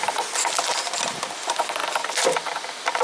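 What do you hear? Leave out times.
Light, irregular clicks and taps of new brake pads and small metal parts being handled and fitted on a disc brake caliper.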